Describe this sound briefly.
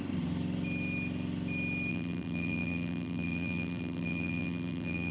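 Spider 18.90 Pro tracked spider lift running under hydraulic load as its boom is worked by remote control; the engine note dips and comes back several times as functions start and stop.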